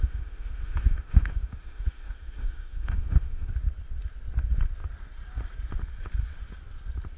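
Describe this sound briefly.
Wind buffeting the microphone: an uneven low rumble that swells and drops irregularly.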